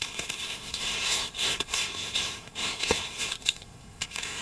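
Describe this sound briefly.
Crunchy Cheetos crushed under the soles and heels of high-heeled sandals on a hard floor: irregular bursts of crunching and crackling, with quieter pauses between presses.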